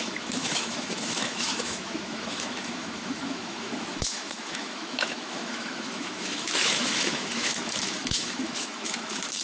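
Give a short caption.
Dry sticks snapped by hand into short lengths for kindling.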